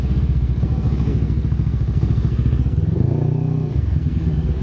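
Motorcycle engine running while riding, with a brief rise and fall in engine speed about three seconds in.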